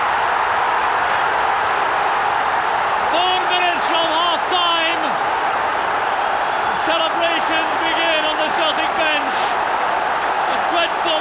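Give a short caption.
Large football stadium crowd cheering and singing after a goal, with bursts of high warbling whistles sounding on and off throughout.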